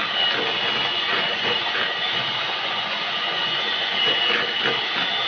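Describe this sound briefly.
Electric hand mixer running steadily at one speed, its beaters working through cake batter, with a constant high motor whine.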